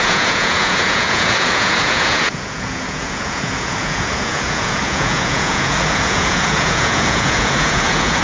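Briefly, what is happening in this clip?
Moara Dracilor waterfall rushing, a loud, steady roar of falling water.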